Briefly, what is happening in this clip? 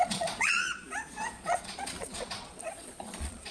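Two-week-old puppies whimpering and squeaking.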